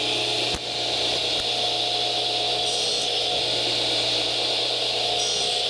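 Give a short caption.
Radial arm saw running at full speed, its blade set to partial depth and cutting across a pine board for a mitered lap joint. A steady motor hum and blade whine.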